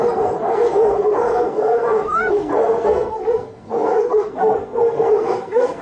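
A large pack of hunting hounds giving voice together while held back in front of their food, a continuous chorus of many overlapping dog voices, with one rising yelp about two seconds in.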